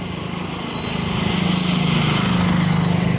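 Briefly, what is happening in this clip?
Small bells tinkling on and off over a steady high ring.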